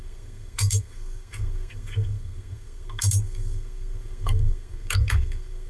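A computer mouse clicking about seven times at uneven intervals, over a faint steady low hum.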